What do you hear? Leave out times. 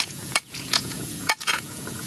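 A large cleaver chopping raw chicken into pieces on a chopping block.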